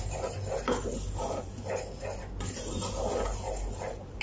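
Wooden spatula scraping and stirring dry flour in a metal pot as the flour is toasted on the stove until it turns reddish. Soft, irregular scrapes, with a sharper knock against the pot about a second in.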